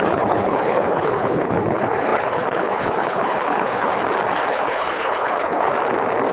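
Motorcycle underway: a steady rush of wind on the camera, with the engine running evenly underneath.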